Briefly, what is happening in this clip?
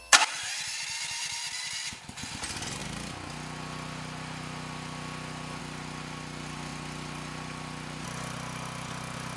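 Ryobi 7000-watt fuel-injected generator engine cold-started on charcoal lighter fluid: a few sharp clicks.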